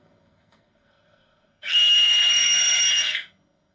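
3D-printed telescoping tube whistle, fully extended, blown in one steady high-pitched blast of about a second and a half, starting about two seconds in, with a breathy rush under the tone. It is very loud, around 101 decibels when fully extended.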